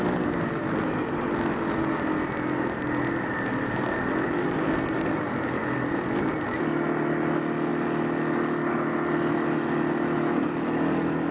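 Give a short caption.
Quad bike engine running beneath the rider, its pitch rising and falling with the throttle, under a steady hiss.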